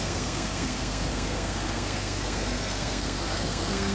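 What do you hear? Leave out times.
A steady, even rushing noise with no breaks or rhythm.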